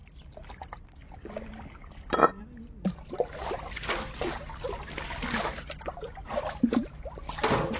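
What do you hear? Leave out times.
Pond water splashing and sloshing as wet clothes are swished and scrubbed by hand, in irregular bursts with a few sharper slaps.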